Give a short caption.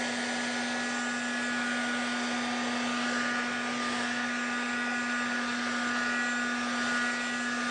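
Handheld heat gun running steadily, a constant motor hum under a rush of blown air, drying wet acrylic paint on paper.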